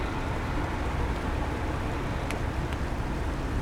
Mesaanitie, Oulu, Finland - Thunder from my window
Some distant and semi-loud thunder and rain recorded from my window. Lot's of cars driving by. Zoom H5, default X/Y module.